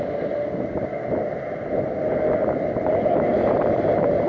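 Steady drone of a running vehicle with wind noise on the microphone.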